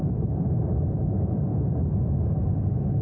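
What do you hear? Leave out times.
Steady wind rushing over a helmet-mounted camera's microphone during parachute canopy flight.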